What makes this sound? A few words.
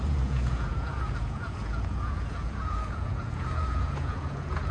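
goose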